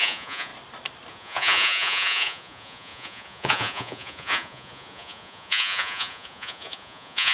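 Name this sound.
cordless drill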